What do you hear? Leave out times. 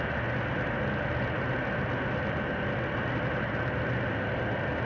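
7-ton-class liquid-propellant rocket engine (Nuri third-stage engine) in a long test firing on a high-altitude simulation stand: a loud, steady roar of exhaust that holds unchanged, the sign of stable combustion.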